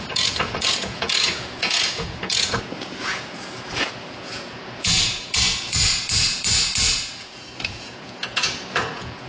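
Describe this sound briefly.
Ratcheting wrench clicking in several runs of quick, even clicks as the rear brake caliper bracket's 15 mm bolts are tightened, with short pauses between runs.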